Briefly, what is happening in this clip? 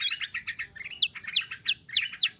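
A dense chorus of bulbuls chattering: rapid, overlapping high chirps, with a few brief lulls. The mix is a bird-trapping lure recording of yellow-vented bulbul and other bulbul species.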